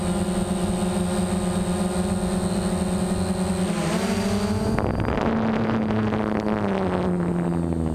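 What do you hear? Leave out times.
Multirotor drone's electric motors and propellers humming steadily, close to the camera.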